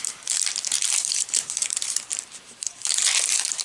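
Foil Yu-Gi-Oh booster pack wrapper being torn open and crinkled by hand: a run of sharp crackles, loudest near the end as the crumpled wrapper is pulled back from the cards.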